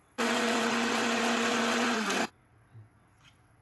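Electric mixer grinder running in one short burst of about two seconds, dry-grinding roasted spices and curry leaves in its steel jar. Its hum dips slightly in pitch just before it cuts off.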